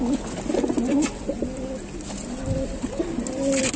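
A flock of domestic pigeons cooing together, many overlapping wavering low coos.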